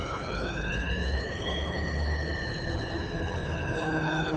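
A siren wailing: one slow rise in pitch for nearly two seconds, then a slower fall that cuts off near the end, over a low background rumble.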